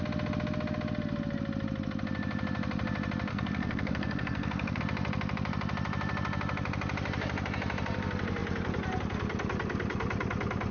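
Single-cylinder diesel engine of a two-wheel hand tractor pulling a trailer, running steadily with a fast, even firing beat. Near the end the engine sound stops abruptly, followed by one short sharp knock.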